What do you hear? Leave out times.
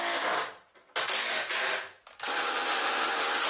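Makita cordless hammer drill boring through a timber bottom plate into a concrete floor, to anchor the wall frame.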